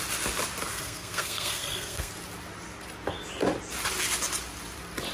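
Bubble wrap and a cardboard mailer box rustling and crinkling as a parcel is unpacked by hand, with one sharper knock a little before three and a half seconds in.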